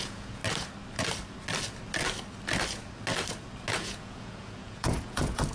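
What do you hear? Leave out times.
Wire balloon whisk beating a thick cream mixture by hand in a plastic bowl.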